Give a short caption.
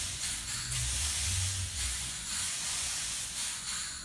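Nitrous purge solenoid venting nitrous oxide.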